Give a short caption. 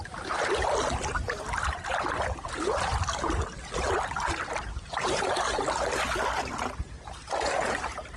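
Swimming strokes in lake water.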